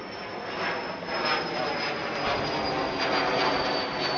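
Steady drone of a passing engine, with a high whine slowly falling in pitch, over the turning of a hand-cranked meat grinder grinding iguana meat.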